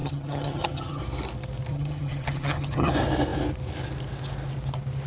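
Gloved hands working a fuel injector and the fuel rail into place on a Mazda CX-9's 3.5-litre V6: scattered small clicks and rubbing of parts, with a longer scraping rustle about three seconds in, over a steady low hum.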